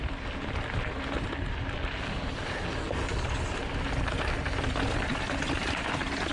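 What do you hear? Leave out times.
Mountain bike descending a rocky dirt singletrack: tyres rumbling and crunching over loose rock and dirt, scattered clicks and rattles from the bike, and wind buffeting the microphone.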